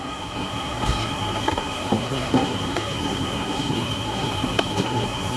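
Outdoor ambience of a large assembled group: a steady rushing noise with faint, scattered voices and a few light clicks, under a thin, steady high-pitched whine.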